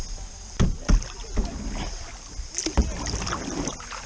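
Kayak paddling: the paddle blades splashing in and out of the river water, with a few sharp knocks about a second in and again near three seconds.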